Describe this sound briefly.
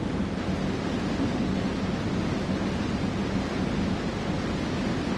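Ferry under way: a steady low engine drone with water rushing along the hull and wind buffeting the microphone.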